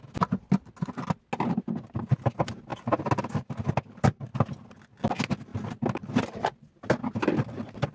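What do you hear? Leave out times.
Plastic rear cover panel of a no-frost refrigerator's freezer being worked loose and pulled out: many irregular clicks, knocks and rattles of hard plastic.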